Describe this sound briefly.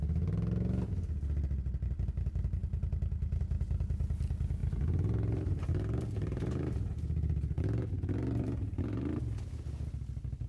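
Can-Am ATV engine revving up and down at low speed as it crawls over rocks and through brush, with clattering and scraping of branches and stones against the machine.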